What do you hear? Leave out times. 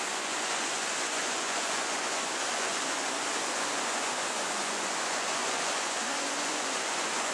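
Waterfall rushing steadily.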